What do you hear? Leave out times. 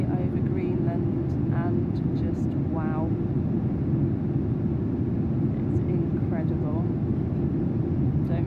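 Airliner cabin noise at cruising altitude: a loud, steady low rush of engine and airflow that never changes. Faint voices are heard at times.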